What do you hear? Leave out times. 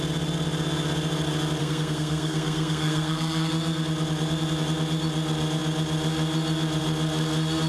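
Quadcopter drone's motors and propellers running steadily while it hovers, a loud hum with a rapid pulsing beat.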